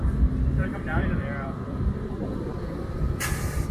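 Nissan 350Z's V6 engine running at low speed with a steady low rumble as the car crawls past. Near the end a short, sharp hiss of air cuts in for about half a second.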